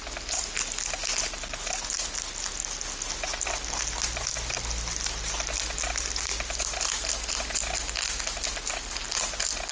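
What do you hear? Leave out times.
Two rabbits chewing and tearing a crisp savoy cabbage leaf.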